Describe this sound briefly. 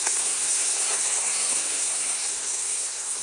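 Duck meat sizzling in a hot iron wok: a steady hiss.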